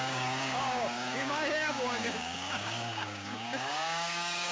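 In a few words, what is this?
moped engine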